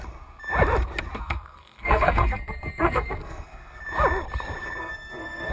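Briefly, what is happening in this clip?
Irregular knocks, bumps and scrapes of a radio-controlled rock crawler on rock, picked up close by a camera mounted on the truck's body, over a low rumble.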